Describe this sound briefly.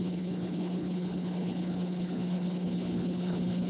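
Cotton candy machine running with a steady electric hum as its spinner head turns, while candy floss is wound onto a stick.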